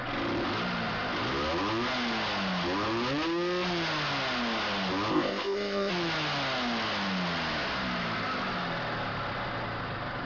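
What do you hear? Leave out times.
Yamaha TZR 125's two-stroke single-cylinder engine idling.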